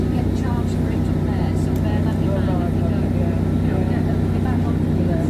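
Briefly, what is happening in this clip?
Inside a Class 150 Sprinter diesel multiple unit under way: the steady drone of its underfloor Cummins diesel engine and the running noise of the train on the track, with indistinct passenger chatter in the background.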